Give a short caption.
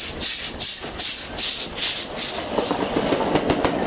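LMS Royal Scot class steam locomotive 46115 Scots Guardsman, a three-cylinder 4-6-0, passing at speed with its support coach.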